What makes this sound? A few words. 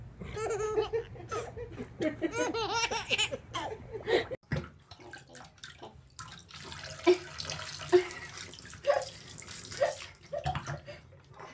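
baby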